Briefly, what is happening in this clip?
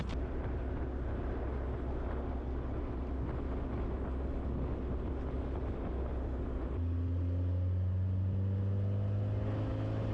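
A motor vehicle's engine running with a steady low note.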